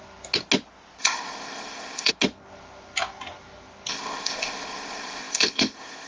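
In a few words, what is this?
computer mouse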